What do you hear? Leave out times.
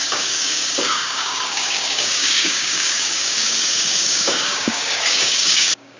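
Kitchen faucet running into a metal sink.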